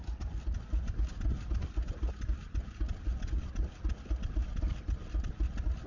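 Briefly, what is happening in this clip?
Vintage single-cylinder open-flywheel stationary engines running steadily, with a fast, regular exhaust beat.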